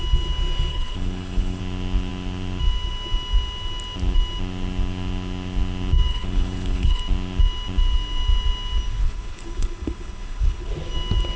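A faint, low buzzing hum that switches on and off in several stretches of one to two seconds, over a faint steady high-pitched whine.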